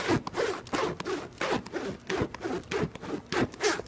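Horse rubbing its head against a person's jacket: a rhythmic rasping scrape of hair on fabric, about three strokes a second.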